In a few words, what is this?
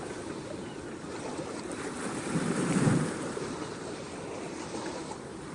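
ocean waves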